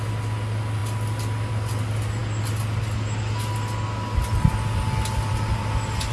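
A steady low mechanical hum, like a motor running, with a faint high steady tone above it and a few dull low knocks about four seconds in.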